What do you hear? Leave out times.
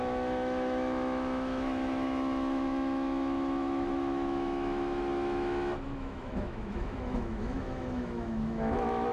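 Alfa Romeo Sprint 1600 hillclimb race car's engine running hard at high revs, holding a steady note for long stretches, with several brief drops in pitch at gear changes.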